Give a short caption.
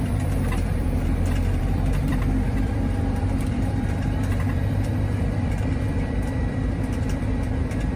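Interior of a Volvo B5TL double-decker bus on the move, its four-cylinder diesel engine running steadily under the road rumble.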